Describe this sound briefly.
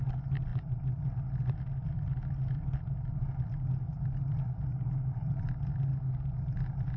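Steady loud rumble of wind buffeting a bicycle-mounted action camera's microphone while riding, mixed with tyre noise on the asphalt.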